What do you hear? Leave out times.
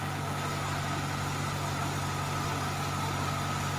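Log band sawmill running, a steady machine hum from its drive with a constant whirr of the blade.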